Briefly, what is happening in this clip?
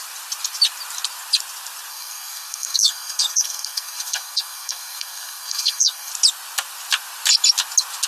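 Quick, irregular ticking and tapping from a great tit and a blue tit pecking at food through a mesh feeder bag, coming in bursts.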